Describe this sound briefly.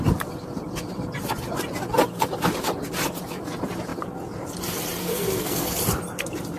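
Kitchen knife cutting salted vegetable on a wooden chopping board, a run of short knocks and clicks.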